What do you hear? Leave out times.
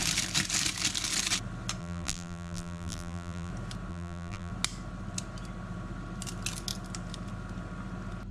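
Instant noodles being cooked in a stainless steel pot: a plastic packet rustles and its contents are shaken in, an egg is cracked and utensils clink and scrape against the pot.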